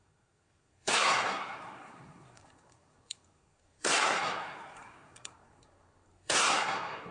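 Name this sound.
pistol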